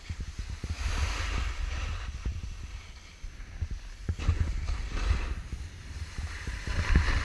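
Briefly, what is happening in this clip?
Wind noise on the microphone of a camera carried by a skier going downhill.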